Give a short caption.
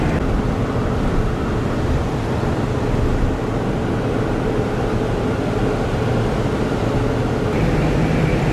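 Steady road noise of a car driving at expressway speed, heard inside the cabin: a continuous rumble of tyres and engine with a faint hum that shifts pitch a couple of times.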